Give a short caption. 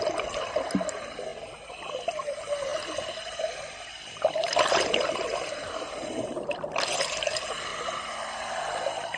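Water sloshing and gurgling heard underwater beside a boat hull, over a constant steady hum, broken by a few sharp knocks.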